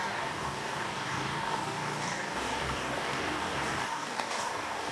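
Large goat sate skewers sizzling and smoking over a charcoal grill, a steady hiss with a few small crackles. A steady low engine-like hum runs underneath and grows louder for a while in the middle.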